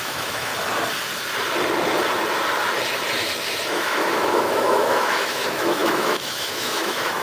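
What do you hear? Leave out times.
Pet grooming blower dryer blowing air through its hose and nozzle onto a long-haired cat's fur: a steady loud hiss whose tone shifts now and then.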